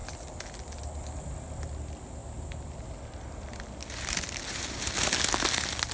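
Dry leaves crunching and rustling, growing louder from about three and a half seconds in. Before that it is quiet, with a faint steady high whine.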